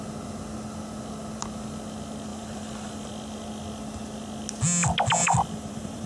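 Steady low electrical hum and hiss of room tone. There is a faint click just under one and a half seconds in and two short, louder noises in quick succession about four and a half seconds in.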